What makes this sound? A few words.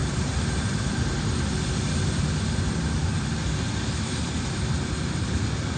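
helicopter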